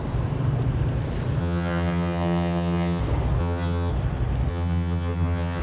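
Steady low rumble of wind buffeting the microphone, with river water lapping underneath. One short click about four seconds in.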